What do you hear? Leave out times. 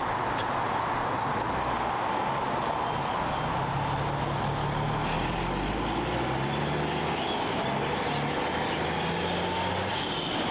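Heavy diesel trucks passing close by and pulling through an intersection: engines running and a steady wash of tyre and road noise.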